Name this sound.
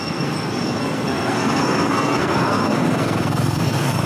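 vehicle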